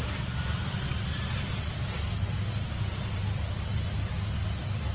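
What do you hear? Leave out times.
Steady insect chorus, a continuous high buzz, over a steady low rumble.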